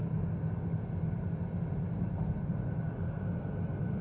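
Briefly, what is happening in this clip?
Steady running noise of a PKP Intercity passenger train at speed, heard from on board.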